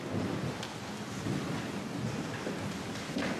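Shuffling and rustling of people moving about in a large church, a low rumbling haze of movement. There is a faint click about half a second in and a sharper knock near the end.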